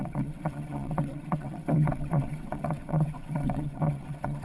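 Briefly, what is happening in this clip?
Outrigger canoe under way as the crew paddles: water rushing along the hull.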